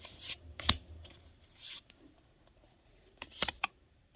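Light handling sounds at close range: a few sharp clicks and short rustles, with a quick cluster of clicks about three and a half seconds in.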